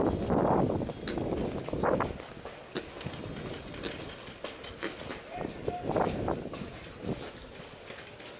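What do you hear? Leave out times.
Footsteps on dirt and grass as a paintball player moves between bunkers.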